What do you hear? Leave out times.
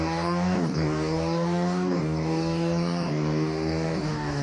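Honda CRF450RR's single-cylinder four-stroke engine heard onboard at full racing effort, revving up and dropping back over and over as the rider accelerates through the gears and shuts off for corners.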